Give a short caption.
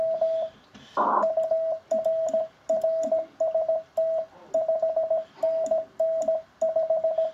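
Morse code (CW) on a ham radio transceiver: a single steady tone of one pitch keyed on and off in dots and dashes, with a few short bursts of noise.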